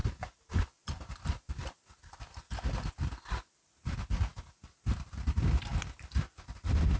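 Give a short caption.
Close-up crunching and chewing of crisp biscuit sticks: irregular sharp cracks and bite clicks over low, muffled chewing, with brief pauses.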